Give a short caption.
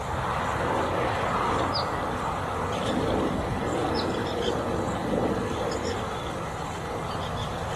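Mallard ducklings peeping in short high chirps scattered throughout.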